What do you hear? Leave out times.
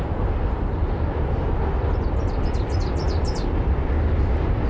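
Steady low rumble of distant city traffic.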